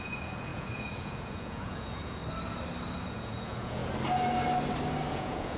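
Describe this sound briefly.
A train running on its rails, with steady running noise and thin, high wheel squeals.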